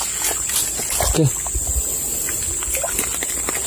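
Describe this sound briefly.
A steady high-pitched insect drone runs under a quiet outdoor background.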